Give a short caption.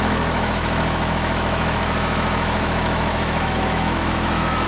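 Kubota compact tractor's diesel engine running steadily at an even pitch.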